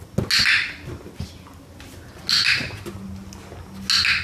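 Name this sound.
clicker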